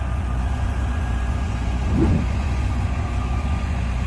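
Tractor-driven wheat thresher running steadily with a low drone as sheaves of wheat are fed into it, and a brief louder surge about two seconds in.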